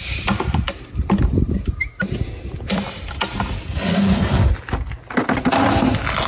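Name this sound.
hoof rasp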